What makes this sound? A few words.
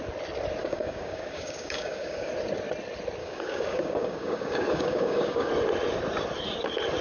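rolling noise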